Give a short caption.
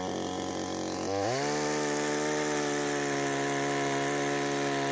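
Promo PSG 45-15 two-stroke chainsaw starting after a few short pulls of the starter cord.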